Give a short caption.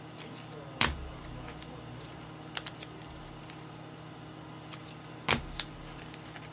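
Trading cards and plastic card sleeves being handled on a tabletop: scattered light clicks and rustles.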